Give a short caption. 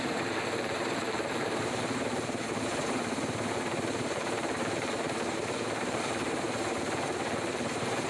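Helicopter running steadily with a low, even hum.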